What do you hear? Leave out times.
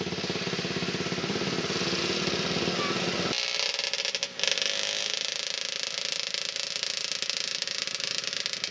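Quad ATV engines running at high revs.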